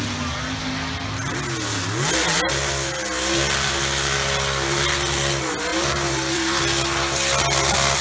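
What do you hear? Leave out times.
Gasser drag-race cars' engines running and revving, their pitch repeatedly rising and falling, with voices alongside.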